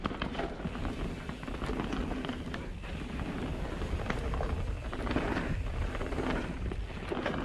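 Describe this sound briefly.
Wind buffeting the camera microphone over the rumble and crunch of mountain bike tyres rolling fast down a rocky, gravelly dirt trail, with the bike rattling in many quick knocks over the bumps.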